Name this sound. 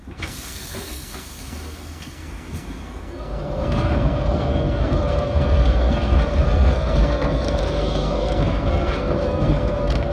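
tram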